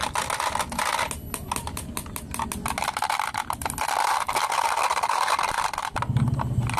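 Glass marbles clattering and rattling against each other inside a toy garbage truck's plastic bin as the truck is lifted and tipped: a dense run of clicks for about six seconds. In the last couple of seconds a low steady hum comes in, with a few short scrapes.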